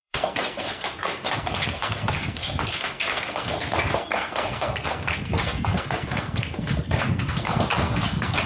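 Several children clapping their hands, a dense, uneven run of quick claps that starts after a short silence about half a second in.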